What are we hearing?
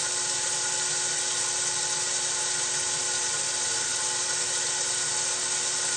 Sound effects > Objects / House appliances
Japanese-style toilet seat cleansing
This is the cleansing function recorded from a Japanese-style toilet seat (bidet).
bidet, field-recording, japanese, spraying, toilet